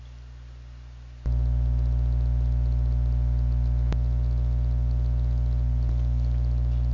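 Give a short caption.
Steady low electrical hum with a buzzy edge.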